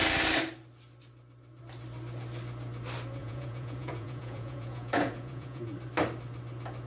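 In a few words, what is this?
impact driver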